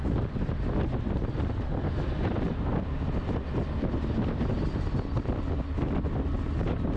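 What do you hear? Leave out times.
Strong gusty wind buffeting the microphone of a moving vehicle: a loud, steady low rumble with faint steady tones underneath.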